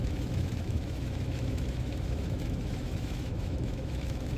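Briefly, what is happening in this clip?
Vehicle driving steadily at motorway speed on a wet road: a constant low rumble of engine and tyres under an even hiss of rain and spray.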